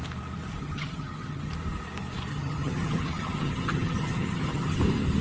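Pickup truck engine running low and steady as the truck backs up slowly with a small trailer, getting louder near the end as it comes closer.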